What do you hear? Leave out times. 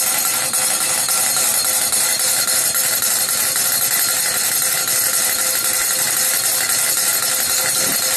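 Wilesco live-steam toy engine running steadily under full steam pressure, a fast even chuffing with hissing steam.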